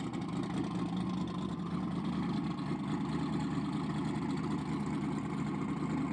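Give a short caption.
A rusty drag-race pickup's engine idling steadily and loud.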